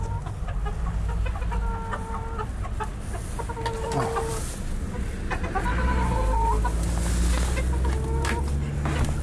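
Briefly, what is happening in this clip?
Chickens clucking.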